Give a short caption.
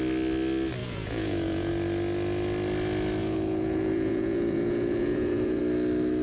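Single-cylinder four-stroke 125cc engine of a CT70-clone mini bike pulling hard through the gears. Its pitch climbs.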